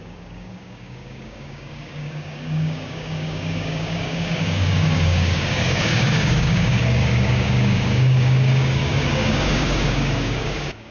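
Rumble of a motor vehicle's engine that swells over several seconds and then cuts off abruptly shortly before the end.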